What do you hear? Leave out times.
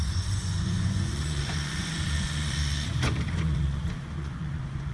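Engine of a VW LT 4x4 van running at low revs as it crawls up a sandy off-road slope.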